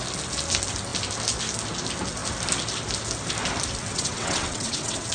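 Hot pot broth boiling in an open pot, a dense, steady crackle of bubbling.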